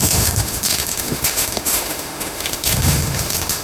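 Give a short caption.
Wrapper of a Topps Chrome baseball card pack crinkling and tearing as it is opened by hand: faint, scattered crackles.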